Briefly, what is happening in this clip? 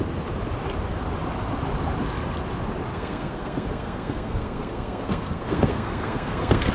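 Steady rush of river water around a kayak, with wind on the microphone and a few scattered clicks and knocks.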